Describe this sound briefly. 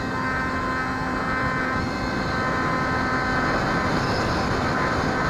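Brushless electric motor of a Bixler foam RC plane running at high throttle: a steady whine with several overtones, with wind noise on the onboard camera's microphone as the plane takes off and flies.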